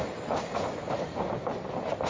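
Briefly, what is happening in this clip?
Wrestling ring thuds and rattling as wrestlers move and land on the mat.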